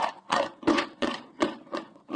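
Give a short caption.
Close-up crunching as a person bites into and chews dry chalk: a fast run of sharp, crisp crunches in a chewing rhythm.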